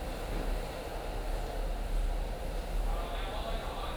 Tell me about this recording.
Inside the restaurant, The sound of cooking